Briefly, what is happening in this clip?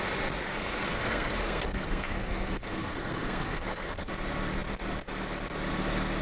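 Jeep Wrangler TJ's engine running steadily as the Jeep creeps forward over dirt into position.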